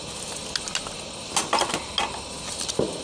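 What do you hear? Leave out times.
Splitting a stick of firewood into kindling.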